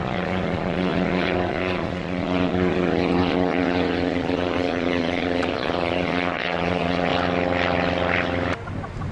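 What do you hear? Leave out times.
Propeller-driven light aircraft's piston engine droning steadily in flight.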